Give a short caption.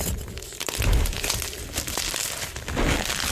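Hands crushing and crumbling gym chalk: dry, crisp crunching of broken chalk pieces and loose powder being squeezed and raked, with many sharp crackles coming irregularly throughout.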